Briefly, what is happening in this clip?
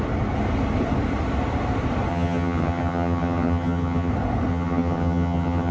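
JR Shikoku 1000-series diesel railcar running along the line, heard from the front of the car: a steady drone from the engine mixed with wheel and rail noise.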